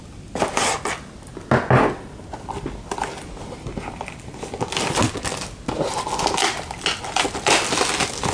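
Clear plastic shrink wrap on a cardboard card box being slit with a utility knife and peeled off by hand, crinkling and tearing in short, irregular crackles that come thicker in the second half.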